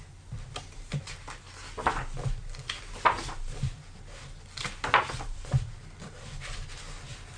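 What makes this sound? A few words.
book pages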